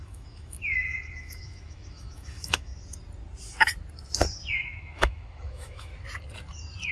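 A bird calling three times, each call a short whistle that falls in pitch, over a steady low hum. Between the second and third calls come four sharp clicks, the loudest sounds here.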